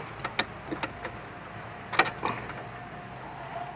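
Small wrench clicking against the brake line flare nuts on a new brake master cylinder as they are tightened: a few sharp metal clicks in the first second and two more about two seconds in.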